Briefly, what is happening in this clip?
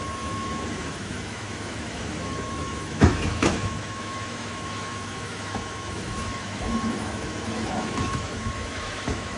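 Dyson V15 Outsize cordless stick vacuum running steadily under a sofa: an even rush of airflow with a steady high whine from the motor.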